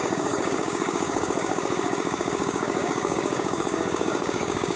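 A small engine running steadily with a fast, even chug, swelling briefly louder near the end.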